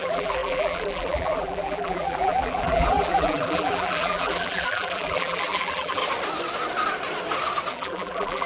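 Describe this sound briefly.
Several radio-controlled racing hydroplanes running flat out, a high wavering whine that rises and falls as the boats race past, over a steady hiss of spray.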